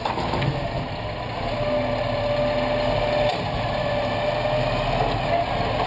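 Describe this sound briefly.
Garbage truck running on the street, its engine a steady low drone.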